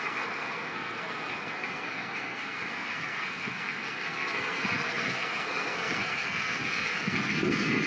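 Massed calling of a huge flock of corvids (rooks, jackdaws and crows), a continuous dense din of overlapping caws. A louder, lower sound swells in under it near the end.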